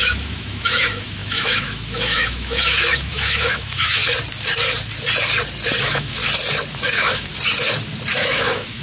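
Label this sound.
cow milking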